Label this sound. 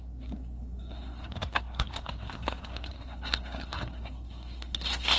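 plastic wrapper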